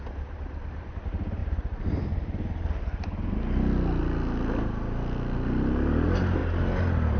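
Motorcycle engine running over a steady low rumble. About three and a half seconds in, the engine gets louder and its pitch rises and falls.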